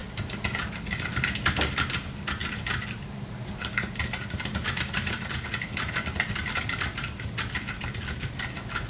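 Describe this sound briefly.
Steady typing on a RedScarf 68 mechanical keyboard with Cherry MX Blue switches fitted with Jailhouse J-clip spacers, which take away the switches' click and shorten their travel, leaving them as tactile switches.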